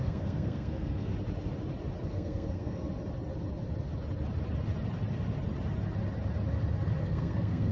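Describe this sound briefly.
Ambient space-noise track: a steady deep rumbling noise, heavier in the bass than a hiss, with faint steady hum tones running through it and a slow, gentle rise and fall in level.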